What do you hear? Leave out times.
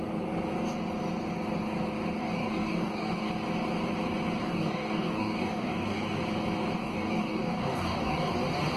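Scania K280UB city bus's DC09 five-cylinder diesel pulling uphill under load, heard from inside the passenger cabin.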